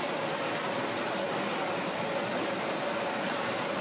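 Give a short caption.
Rotary veneer peeling lathe running, its motor and chain drive turning a log between driven rollers: steady mechanical noise with a constant hum and a few light knocks.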